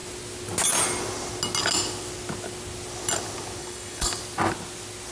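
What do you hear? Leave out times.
Sharp metallic clinks and knocks of an open-end wrench handled and worked on the drain plug of a Hypro D30 diaphragm pump, as the plug is put in and tightened. About half a dozen separate clinks.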